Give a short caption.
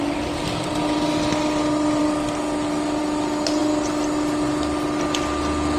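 Electric drive of a level-crossing barrier running with a steady hum as the red-and-white booms with hanging grilles lift to open the crossing.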